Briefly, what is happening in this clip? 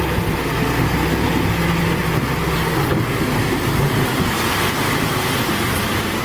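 Diesel engine of heavy earthmoving machinery running continuously.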